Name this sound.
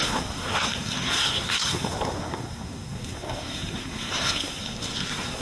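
hands squeezing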